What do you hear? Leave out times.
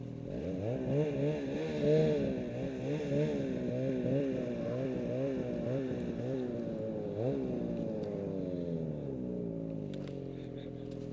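Snowmobile engine running under changing throttle, its pitch rising and falling.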